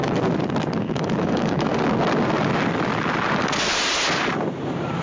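Wind buffeting the microphone of a rider on a moving Kawasaki Vulcan motorcycle, with the motorcycle's engine running as a low steady hum underneath. A louder gust hits about three and a half seconds in.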